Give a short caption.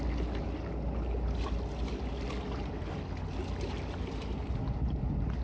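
Engines of a high-speed passenger catamaran giving a steady drone as it pulls away across the water, with wind on the microphone.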